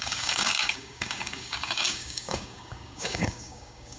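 A handful of irregular taps and rustles from a phone being handled close to its microphone.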